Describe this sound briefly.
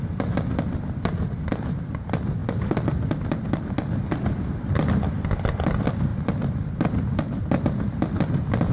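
Fireworks display.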